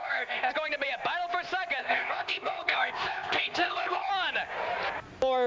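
A man's voice calling a harness race, fast and continuous. About five seconds in it breaks off with a click, and another stretch of speech begins.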